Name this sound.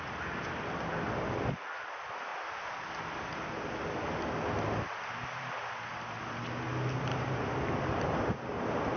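wind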